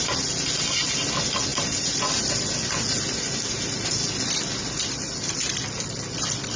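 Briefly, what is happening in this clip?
Butter and olive oil sizzling faintly in a stainless steel frying pan as chicken fritter patties are laid in to fry. There is a steady hiss with scattered small pops and crackles.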